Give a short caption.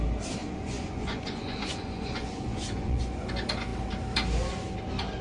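Irregular runs of light metallic clicks and taps from hand work on a reflow oven's lower side panel, as its fittings are being fastened back up. A steady hum sits underneath.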